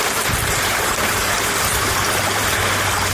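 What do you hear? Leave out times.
Steady rushing noise of water, with a low steady hum underneath.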